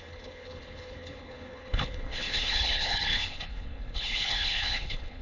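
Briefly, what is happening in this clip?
Timberjack 1470D forestry harvester at work.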